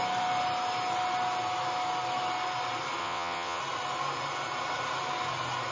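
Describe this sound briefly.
Handheld electric spray paint gun running continuously as it sprays paint, a steady loud motor whine and rush of air.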